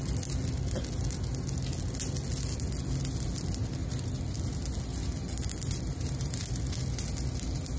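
Saucepan of water boiling on an electric stovetop: a steady bubbling hiss with a few faint ticks.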